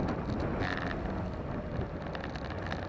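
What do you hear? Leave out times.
BMW G650GS single-cylinder engine running under way.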